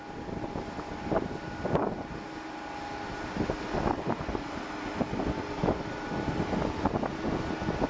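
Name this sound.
crane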